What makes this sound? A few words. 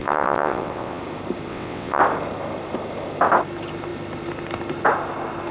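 footsteps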